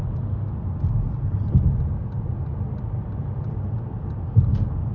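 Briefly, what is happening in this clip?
Steady low road and engine noise heard from inside a car cabin at motorway speed.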